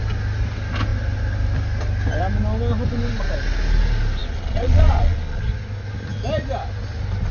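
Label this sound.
car engine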